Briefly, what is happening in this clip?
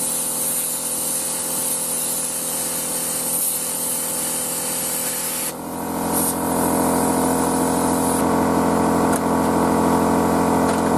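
Plasma cutter cutting 2 mm stainless steel sheet: a steady, high-pitched hiss from the torch over the steady hum of the machine's built-in compressor.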